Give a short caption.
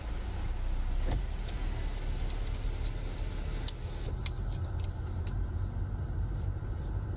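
Car driving at low speed, heard from inside the cabin: a steady low rumble of engine and tyre noise, with a few brief clicks or knocks.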